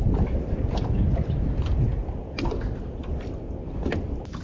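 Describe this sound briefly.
Small waves lapping and slapping against the hull of a small drifting fishing boat, with irregular splashes and knocks over a low wind rumble on the microphone.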